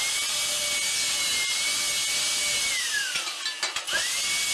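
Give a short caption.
Angle grinder cutting and grinding the edge of a steel fender, its motor whine dipping and recovering as it bites into the metal.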